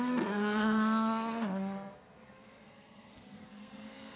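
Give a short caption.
World Rally Cars, including a Ford Fiesta WRC and a Citroën C3 WRC, passing one after another at full attack on a tarmac stage. Each car's turbocharged 1.6-litre four-cylinder engine revs hard, its pitch climbing and dropping sharply through quick gear changes. Each pass breaks off abruptly where the next car's begins.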